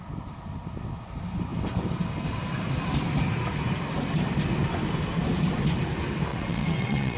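Siemens Avanto electric tram-train passing close by, the steady rumble of its wheels on the rails building to a peak around the middle. Sharp clicks come as the wheels cross rail joints, over a thin high whine, and the sound eases off near the end as it moves away.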